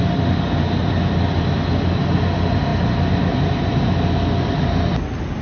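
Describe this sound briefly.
A SEPTA electric train moving through a station, with its wheels clicking and knocking over a rumble.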